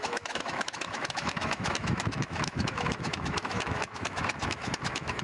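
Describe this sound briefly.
A racing horse's hooves clip-clopping rapidly on a paved road as it pulls a two-wheeled tanga cart.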